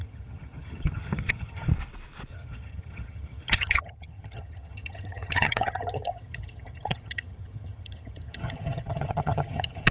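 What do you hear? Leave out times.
Water sloshing and gurgling around a camera dipped below the surface, with irregular bursts of muffled, bubbly underwater noise and low rumble.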